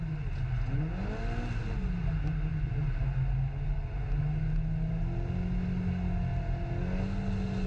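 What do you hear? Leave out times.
Car engine heard from inside the cabin, its pitch repeatedly rising and falling as the car accelerates and eases off.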